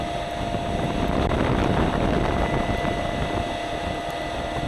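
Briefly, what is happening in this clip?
Airport runway engine noise: a steady whine over a rumbling hiss, from airliner jet engines and a rotary snow-blower truck working the runway.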